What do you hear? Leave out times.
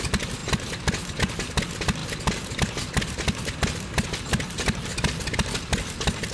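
A STRONG Type A 2.5 hp single-cylinder stationary engine, made by Iwashita Iron Works around 1949, running steadily with an even, regular beat of firing strokes.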